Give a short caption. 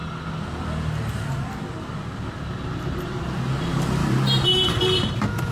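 Steady low rumble of road traffic.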